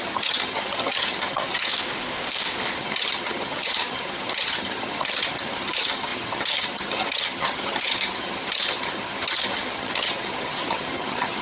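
Socket-wrench ratchet turning a cap nut on a threaded rod, its pawl clicking in short bursts about twice a second with each back-and-forth swing of the handle, drawing a star-fangled nut down into a bicycle fork's steerer tube.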